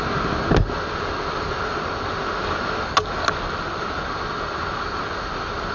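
Suzuki Raider 150 Fi motorcycle cruising at about 70 km/h, a steady engine and riding noise. A sharp knock comes about half a second in, and two more come close together about three seconds in.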